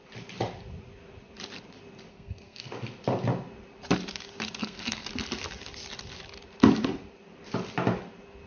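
Plastic zip bags and bubble wrap crinkling and rustling in irregular bursts as bagged servos are handled in a cardboard box, with the sharpest crackle about six and a half seconds in.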